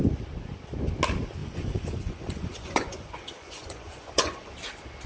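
Pickleball paddles hitting a plastic pickleball in a rally: sharp pops roughly every second and a half, the last two close together near the end.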